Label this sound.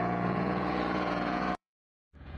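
skid steer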